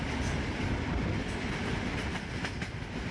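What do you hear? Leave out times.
Diesel-hydraulic locomotive-hauled passenger train running along the line, heard from aboard: a steady rumble, with the wheels clattering over the rail joints.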